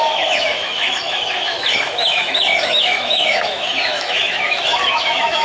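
A chorus of many small birds chirping, with quick, short, downward-sliding chirps overlapping one another. A run of louder chirps comes about one and a half to three seconds in.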